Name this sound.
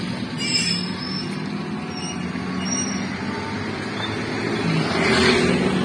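vehicle engine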